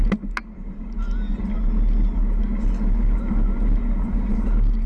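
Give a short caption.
Loud, steady low rumble of a handlebar-mounted action camera as a mountain bike rolls over a dirt surface: wind, tyre and frame vibration on the camera's microphone, with crowd voices in the background.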